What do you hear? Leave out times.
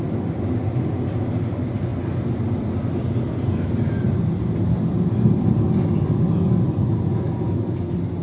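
Interior running noise of a Bombardier/Alstom TNG low-floor tram travelling along its track.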